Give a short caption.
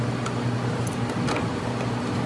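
Scattered sharp clicks and taps of plastic trim clips and a screw being fitted by hand into a C5 Corvette's fender liner, over a steady low hum.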